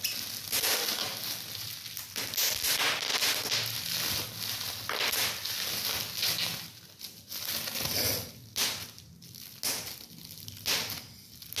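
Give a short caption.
Plastic bubble wrap crinkling as fingers squeeze it.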